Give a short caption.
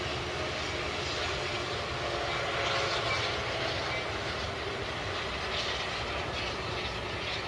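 Passing trains running on the rails, a steady rumble and wheel noise: the tail of a Union Pacific double-stack container train moving away and an Amtrak Pacific Surfliner crossing the overpass.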